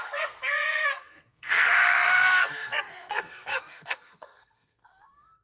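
A woman shrieking with laughter: two long, loud cries, then shorter bursts of laughter that die away.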